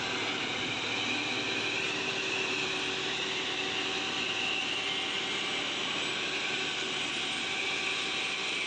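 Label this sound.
track-laying machine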